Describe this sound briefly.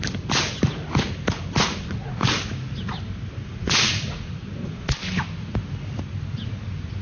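A whip cracking again and again as it is swung in flowing patterns.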